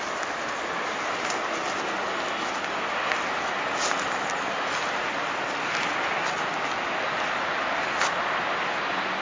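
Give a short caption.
Steady hiss of distant city traffic.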